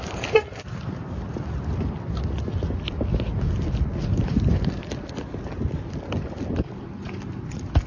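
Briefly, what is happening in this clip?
Dense rustling handling noise and outdoor rumble on a handheld phone microphone, with repeated bumps and knocks.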